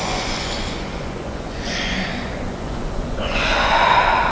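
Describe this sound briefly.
A woman breathing through an exercise.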